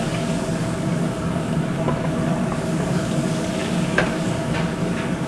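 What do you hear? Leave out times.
Short ribs sizzling in rendered fat in a large aluminium stock pot tilted over a gas burner, a steady frying hiss with a low steady hum beneath.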